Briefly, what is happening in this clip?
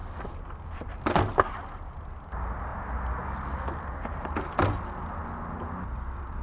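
BMX bike riding on a concrete skate park.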